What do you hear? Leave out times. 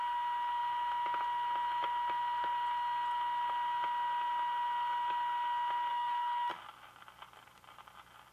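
The RCA Victor 1-X-51 tube radio's speaker plays a steady tone of about 1 kHz over hiss: the modulated 455 kHz IF test signal passing through the set during IF alignment.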